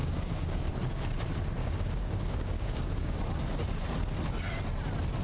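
Steady rumble of a vehicle's engine and tyres on a wet road, heard from inside the cabin while driving.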